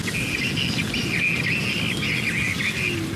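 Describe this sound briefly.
Seasoned beef steaks sizzling on an oiled granite slab heated by a wood fire, a steady hiss.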